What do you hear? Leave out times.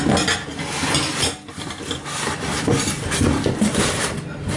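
A knife and hands working at polystyrene foam packing around a glass microwave turntable plate: repeated scrapes, rustles and sharp clicks.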